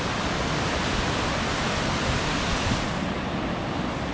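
Ocean surf breaking and washing in, a steady rushing hiss, with wind rumbling on the microphone.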